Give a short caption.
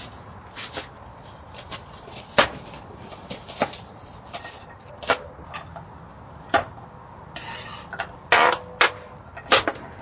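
Chef's knife chopping a carrot on a cutting board.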